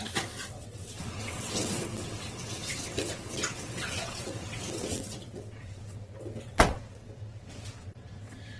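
A hand wiping water across a wet granite countertop in quick rubbing swishes, clearing off leftover flour. A single sharp knock comes about six and a half seconds in.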